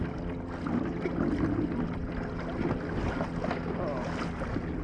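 Electric kayak motor running steadily with a faint, even hum, with water washing along the hull as the kayak moves.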